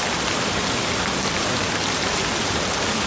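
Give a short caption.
Gentle rain falling steadily: an even hiss with a scattered patter of drops.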